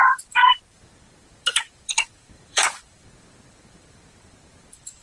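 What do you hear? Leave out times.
Three sharp computer keyboard key clicks as a symbol is typed, set between short high-pitched whines.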